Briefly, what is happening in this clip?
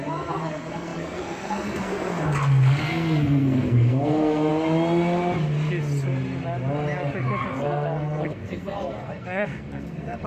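Rally car engine revving hard on the stage.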